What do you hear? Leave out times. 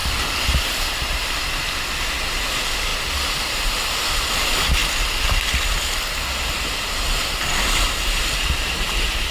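Whitewater rapid rushing and splashing around a raft, with wind and spray buffeting the microphone in frequent low thumps.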